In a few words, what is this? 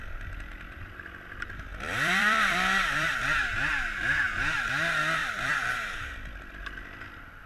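chainsaw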